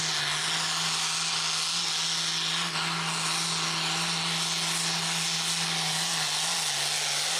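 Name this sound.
tractor engine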